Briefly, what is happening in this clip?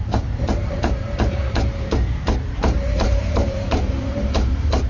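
Cleaver chopping cooked meat on a cutting board.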